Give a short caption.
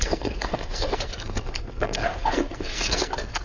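Biting into and chewing a large piece of roasted pork close to the microphone: many quick, irregular clicks and mouth sounds of chewing.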